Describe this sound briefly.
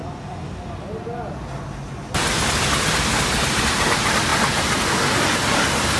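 High-pressure washer jet spraying the steel underframe and wheels of a cargo truck trailer.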